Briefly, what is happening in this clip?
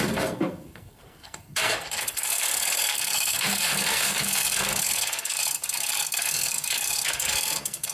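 A hand-pulled chain hoist on a wooden gantry is being worked to take up the lift on a pickup bed.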